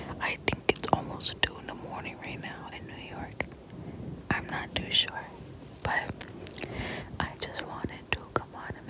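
A person whispering close to the microphone, with small sharp clicks between the words.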